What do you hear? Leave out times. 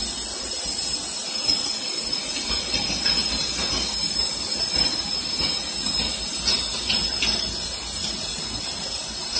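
Kitchen faucet running lukewarm water in a steady stream over a frozen whole whiting in a stainless steel sink, a steady hiss with a thin high whine underneath, as the skin is loosened to peel off.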